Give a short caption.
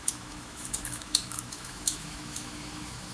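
Close-up chewing and biting of crispy fried chicken: irregular sharp crunches and crackles of the fried batter, over a steady low hum.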